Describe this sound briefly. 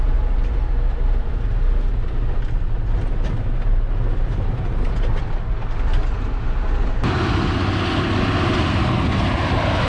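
Steady low tractor-engine drone heard from inside a cab.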